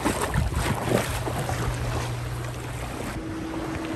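A steady engine hum under outdoor wind and water noise, with a few light knocks early on; about three and a half seconds in the sound cuts abruptly to a different, higher steady hum.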